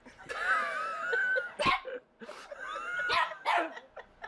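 Small dog whining with a wavering pitch, then barking sharply about four times.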